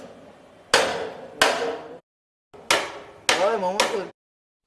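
Hammer blows on a wooden plank fixed to bamboo scaffolding: four sharp strikes in two pairs, each with a short ring. The sound cuts off abruptly between the pairs.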